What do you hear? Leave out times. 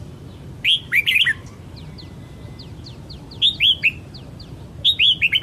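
Red-whiskered bulbul flock-calling.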